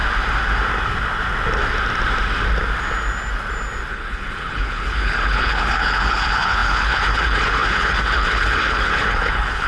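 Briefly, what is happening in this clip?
Wind buffeting the microphone of a camera mounted on a paraglider harness in flight.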